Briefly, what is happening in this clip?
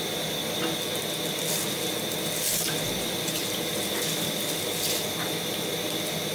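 Rice being tipped from a plastic colander into an aluminium pot of water on a gas burner.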